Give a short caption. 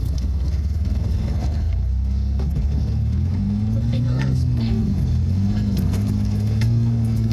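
A 4x4 engine is heard from inside the cab as the vehicle creeps through iced-over floodwater.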